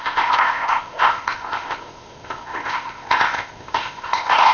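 Small plastic container being handled and rummaged, giving a string of irregular clicks and rattles of small hard parts, the loudest just before the end.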